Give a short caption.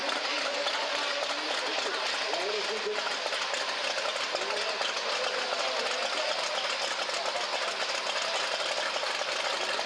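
Superstock pulling tractor's diesel engine running at full power through a pull, loud throughout.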